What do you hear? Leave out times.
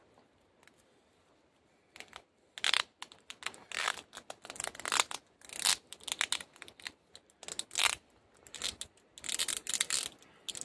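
Sticky tape being ripped off the roll in short, irregular bursts with rustling, as a pair of shorts is taped into a makeshift bag.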